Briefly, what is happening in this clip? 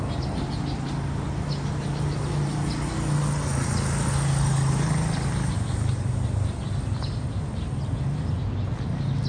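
Road traffic on the lakeside road: a steady engine hum.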